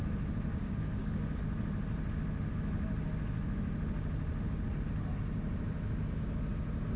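Small excursion boat's engine running steadily under way, a constant low hum heard from on board.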